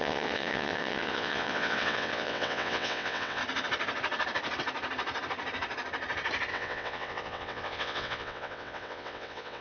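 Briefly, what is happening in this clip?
Narrow-gauge steam train running away along the line, wheels clattering on the rails.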